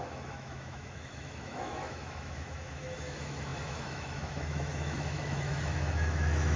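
Long Island Rail Road bilevel diesel passenger train rolling past, its steady low engine drone growing louder over the last few seconds.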